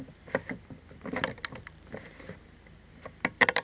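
Yellow plastic pour-spout cap being fitted and twisted onto a red plastic gas can: scattered light plastic clicks and scrapes, then a quick run of sharp clicks a little after three and a half seconds in.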